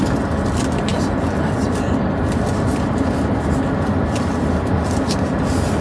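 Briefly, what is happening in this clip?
Steady low hum and hiss inside a car's cabin, with a few faint light clicks.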